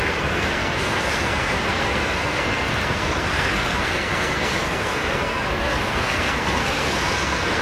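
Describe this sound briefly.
Norfolk Southern freight train's tank cars and covered hoppers rolling past, a steady rumble of steel wheels on rail.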